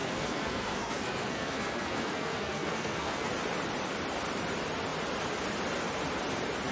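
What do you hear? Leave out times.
Small waterfall plunging into a rocky pool: a steady, unbroken rush of falling and churning water.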